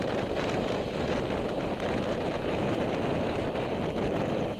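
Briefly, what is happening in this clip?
Motorcycle riding along a road.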